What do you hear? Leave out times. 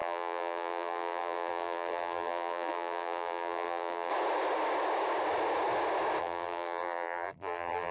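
FM radio receiver tuned to the PO-101 satellite downlink giving a steady white-noise static hiss, with no voice on the channel.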